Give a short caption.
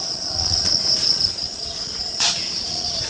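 Insects shrilling in one continuous high-pitched drone.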